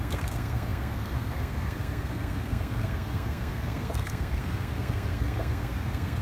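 Steady rain falling on open water, an even hiss with a low rumble underneath and a few sharp drop ticks, one about four seconds in.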